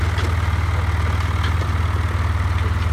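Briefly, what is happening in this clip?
John Deere 2555 tractor's diesel engine running steadily under load as it pulls a disc harrow.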